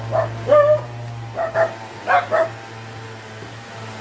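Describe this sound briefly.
Dogs yipping and barking in short, high calls.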